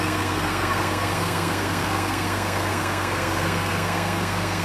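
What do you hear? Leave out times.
John Deere 310E backhoe loader's 4.5-litre four-cylinder diesel engine running steadily while the backhoe boom and bucket are worked, its pitch shifting slightly at times. A single short clunk comes late on.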